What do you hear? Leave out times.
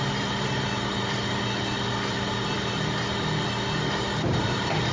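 Steady electrical hum of clinic equipment.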